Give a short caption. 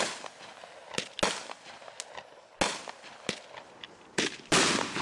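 A homemade 25-shot firework cake firing: a long string of sharp bangs, many trailed by a drawn-out rush of noise.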